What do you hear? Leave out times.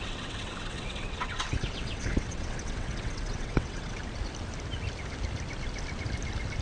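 Creek water pouring and trickling through a gold-prospecting sluice box in a steady rush.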